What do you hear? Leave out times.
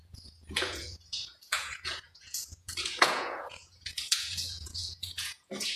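Footsteps crunching and scuffing on a debris-strewn floor, irregular and uneven, with low rumbling camera handling noise underneath at times.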